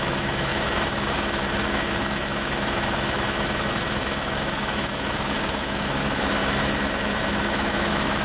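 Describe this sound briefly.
Helicopter holding a hover: a steady high turbine whine over the fast, low beat of the main rotor, unchanging in level.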